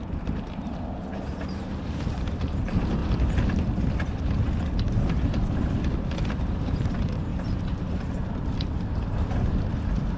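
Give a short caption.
Wind buffeting the microphone over the rumble of a bicycle rolling along a paved path.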